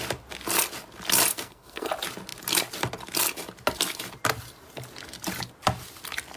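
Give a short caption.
Purple slime pressed and squeezed by hand in a plastic tub, giving an irregular run of small crackles, pops and squelches of trapped air.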